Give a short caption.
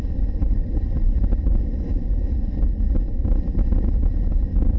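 Honda NC750X motorcycle riding at road speed: a steady low rumble of wind buffeting the microphone mixed with engine and road noise.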